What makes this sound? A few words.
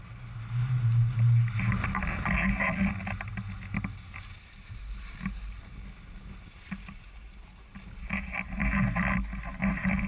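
skis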